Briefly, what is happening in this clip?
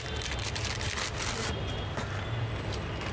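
Jhal muri being tossed in a steel mixing tin.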